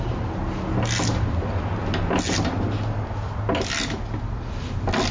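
Ratchet wrench clicking in short bursts on its back strokes, five times at an even pace, as it loosens the single nut on top of a strut held in spring compressors.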